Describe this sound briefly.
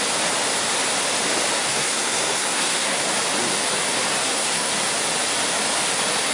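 River water rushing steadily, an even hiss of flowing water with no breaks.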